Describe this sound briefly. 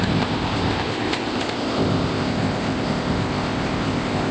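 Steady rush of a fast-flowing river over rocks.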